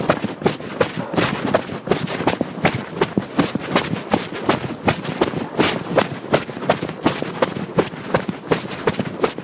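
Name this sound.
footsteps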